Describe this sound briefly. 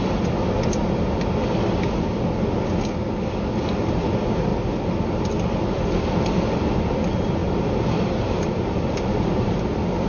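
Autorack freight cars rolling past at close range: a steady rumble of steel wheels on the rails, with scattered sharp clicks and rattles.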